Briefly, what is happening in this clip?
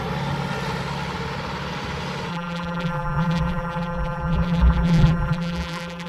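Kubota M6040SU tractor's diesel engine running steadily under load as it pulls a disc plough through dry field soil.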